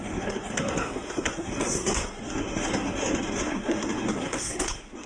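1924 Fairbanks-Morse Model Z hit-and-miss engine running under belt load, with a sharp firing bang every second or two at uneven spacing between coasting strokes. A belt-driven hand-fed corn sheller clatters steadily along with it.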